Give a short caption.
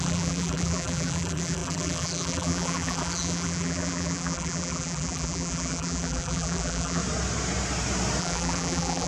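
Steady low rumble of road traffic, with a few faint high chirps.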